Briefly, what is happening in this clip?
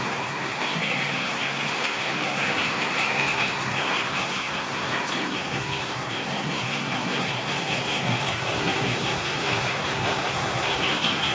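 O-scale three-rail model trains running: the wheels rolling and rattling over the metal track, with the locomotive motors whirring.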